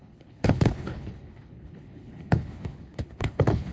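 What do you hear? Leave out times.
Aerial firework shells bursting overhead: about a dozen sharp bangs, each trailing off in an echoing rumble, several coming in quick runs of two or three.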